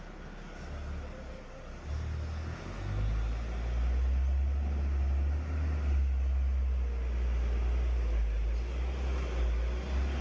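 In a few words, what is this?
truck engine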